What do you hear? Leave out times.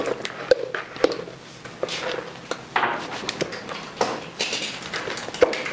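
A spoon stirring thick blended black-eyed-pea batter in a plastic bucket.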